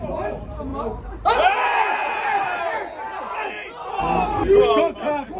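Football crowd at a match: scattered voices, then about one and a half seconds in many supporters break out shouting together for a couple of seconds before it settles back to scattered calls.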